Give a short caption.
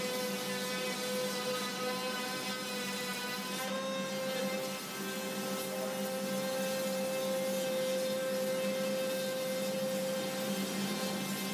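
CNC router spindle spinning an Onsrud two-insert surfacing cutter at about 16,000 RPM while it skims the spoilboard flat: a steady high whine over the hiss of the cutter shaving wood.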